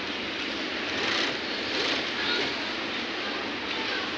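Steady mechanical whir of an industrial sewing machine workshop, with a few short louder swells between about one and two and a half seconds in.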